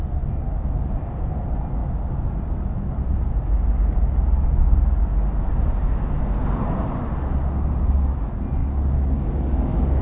Lake St. bridge - Lake St. bridge, auto traffic passing with CTA Elevated train passing overhead